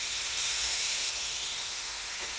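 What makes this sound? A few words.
burger sizzling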